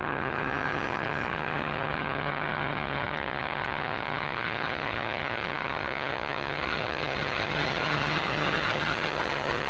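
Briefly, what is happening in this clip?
British Airways Boeing 777 jet engines passing close on final approach: a loud, steady jet roar with a thin whine slowly falling in pitch.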